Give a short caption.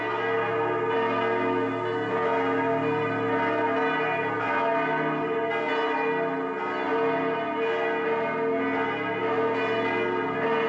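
Full peal of the church's four Grassmayr bells, tuned B♭, E♭, G♭ and A♭, ringing together as a call to mass. Their strokes overlap into a loud, continuous ringing.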